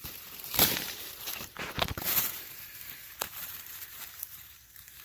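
Hand digging and scraping in forest soil and dry leaf litter to unearth a yellowroot plant: irregular crackling and scraping, with a few sharper scrapes in the first half.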